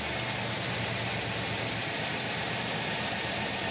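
Chevrolet Silverado V8 idling steadily just after starting. It runs evenly, with no exhaust-leak ticking and no misfire, now that its exhaust manifolds are bolted back on.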